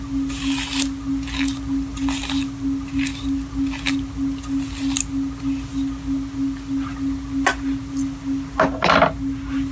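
Hairbrush strokes through long hair, a soft swish about once a second in the first half, over a steady low hum. Near the end comes a sharp click, then a louder thump.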